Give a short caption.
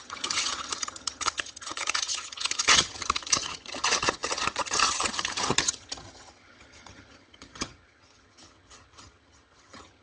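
Foil Pokémon TCG booster pack wrapper being torn open and crinkled as the cards are pulled out.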